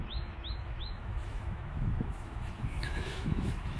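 A small bird calling a quick run of short, high, hooked notes, about three a second, that stops about a second in, over a steady low rumble.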